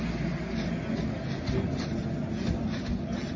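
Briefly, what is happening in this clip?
Steady low background rumble.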